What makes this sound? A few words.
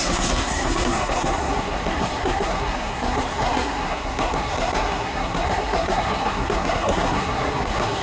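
passenger train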